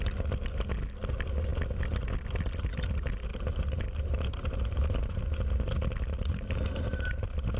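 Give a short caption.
Wind buffeting and trail vibration on a mountain bike's handlebar-mounted action camera while riding a dirt trail: a loud, steady deep rumble with small knocks and rattles from bumps throughout.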